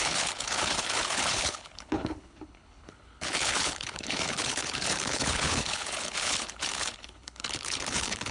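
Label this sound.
plastic bag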